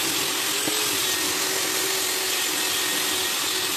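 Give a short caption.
Electric rotary polisher fitted with a sanding disc, its motor running steadily while the disc sands a wooden board, with a constant hiss and a motor tone that wavers slightly as the pressure on the wood changes.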